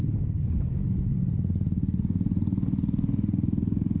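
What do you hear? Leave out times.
Motorcycle engine running under way, heard from on the bike, a steady low exhaust note.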